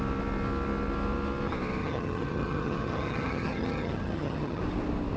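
Aprilia RSV4's V4 engine running through a full aftermarket titanium exhaust at a steady riding pace, with three brief breaks in the engine note about two seconds apart and the revs easing down near the end. A low wind rumble runs underneath.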